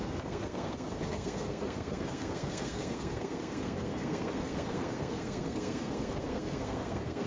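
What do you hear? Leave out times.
Passenger train running at speed, heard from inside a carriage: a steady rumble of wheels on the rails with occasional short clicks.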